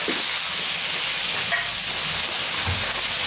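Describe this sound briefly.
Whole brinjals frying in oil in a kadai, sizzling steadily while being stirred, just after kulambu chilli powder has been added to the pan.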